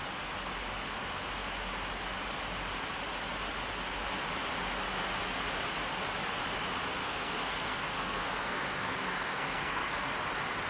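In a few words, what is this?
rain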